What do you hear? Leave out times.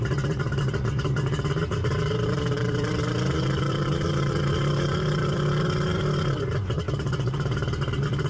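Two-stroke three-cylinder Kawasaki 1100 engine in a jet ski running tied at a dock and held above idle.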